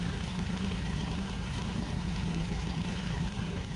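Nissan K21 four-cylinder forklift engine idling rough and steady with a single-cylinder misfire. The misfire comes from the number 1 ignition coil, which has a shorted primary.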